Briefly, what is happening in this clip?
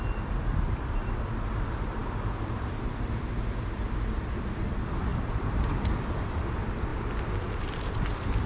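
Steady outdoor rumble of distant road traffic.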